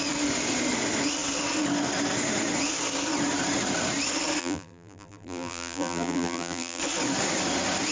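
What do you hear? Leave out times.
Onegreen 36V brushless cordless chainsaw, on slightly discharged batteries, cutting down through a 300 mm square timber beam: a steady electric motor whine whose pitch wavers as the chain loads in the wood.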